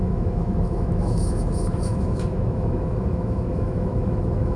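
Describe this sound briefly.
Inside a DB Class 423 (ET423) S-Bahn electric multiple unit running along the line: a steady low rumble of wheels on track under several steady motor hum tones.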